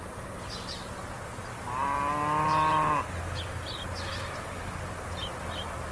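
A cow moos once, about two seconds in: a single call of just over a second that rises in pitch at its start.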